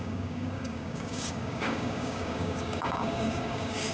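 Small handling noises as cardboard craft parts are fitted together by hand, a few soft scrapes and one sharp click about three seconds in.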